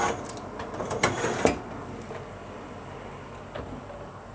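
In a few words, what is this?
oven tray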